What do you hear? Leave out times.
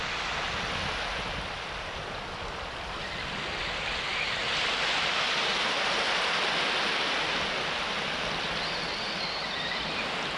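Small waves washing onto a flat muddy beach.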